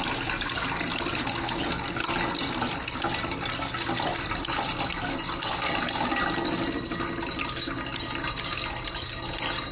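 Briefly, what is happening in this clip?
A kitchen knife clicking against a cutting board in quick, uneven strokes, as a purple carrot is cut.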